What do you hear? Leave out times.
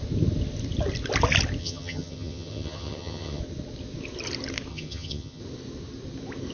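Water dripping and splashing against a kayak, a scatter of small drips and plinks.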